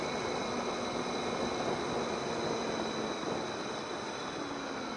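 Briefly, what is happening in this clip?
Motorcycle engine running at road speed under steady wind and road noise.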